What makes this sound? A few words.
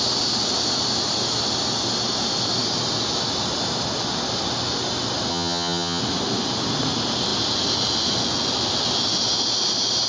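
insects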